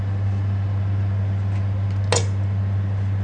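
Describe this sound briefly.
Steady low machine hum, with sharp knocks of a knife on a wooden cutting board.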